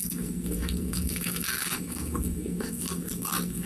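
Crunching and chewing of crispy Popeyes fried chicken: a scatter of short crackly crunches, the densest about one and a half seconds in.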